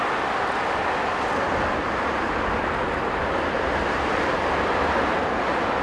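Jet engine noise from an Airbus A380-841's Rolls-Royce Trent 970 turbofans as the airliner slows on the runway after touchdown: a steady rushing noise with a low rumble underneath.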